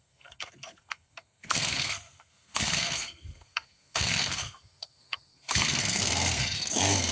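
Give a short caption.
Husqvarna 324L four-stroke string trimmer being pull-started.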